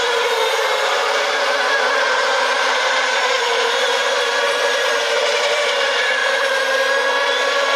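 Electric motors of radio-controlled racing model boats whining steadily, several pitches overlapping and drifting slightly up and down as the boats run.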